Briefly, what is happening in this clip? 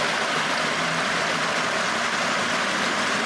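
Shallow river flowing over a stony riffle: a steady, even rush of water.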